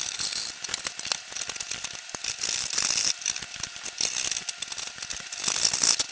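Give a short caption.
Hobby knife cutting and prying thin wood sheeting off a model airplane's wooden fuselage: a continuous run of small clicks, cracks and scrapes as the sheeting splits from the formers.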